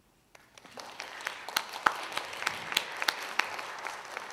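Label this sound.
applause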